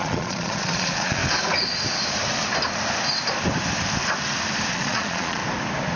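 Sennebogen 6140E HD dragline crane at work: its Cat C27 V12 diesel running steadily, with clanking and brief high metallic squeals about two and three seconds in as the dragline bucket swings on its ropes.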